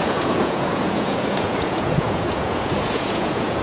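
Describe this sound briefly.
Steady high insect drone, like crickets or cicadas, over a faint outdoor hiss.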